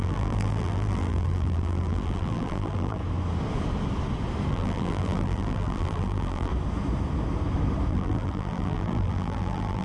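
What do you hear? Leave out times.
BMW E36 M3's straight-six engine running on track.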